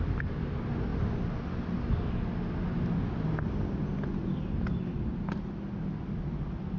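Steady city traffic rumble from nearby roads, with wind buffeting the microphone. A few faint, light ticks stand out now and then.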